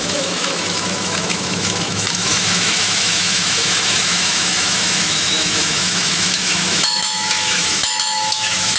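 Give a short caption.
Egg mixture sizzling on a hot flat steel griddle.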